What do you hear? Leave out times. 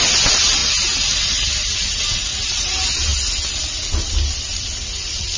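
Pointed gourds (potol) frying in hot oil in a pan.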